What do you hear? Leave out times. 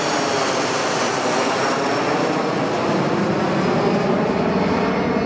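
Embraer ERJ-145 regional jet's two rear-mounted Rolls-Royce AE 3007 turbofans at climb power as it climbs away: a loud, steady jet roar.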